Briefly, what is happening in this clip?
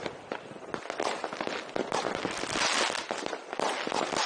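Fireworks and firecrackers going off.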